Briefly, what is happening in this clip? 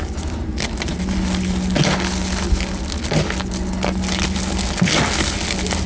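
Dyed gym chalk blocks and chalk reforms crushed and crumbled by hand: dense crunching, with many short, sharp cracks as pieces break and powder shifts.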